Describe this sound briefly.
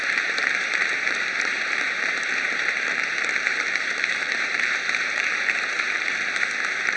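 Large audience applauding in a hall, the applause breaking out suddenly and keeping up at a steady level.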